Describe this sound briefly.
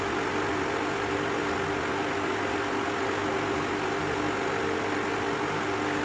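Steady machine hum with a few even tones over a constant hiss, unchanging throughout.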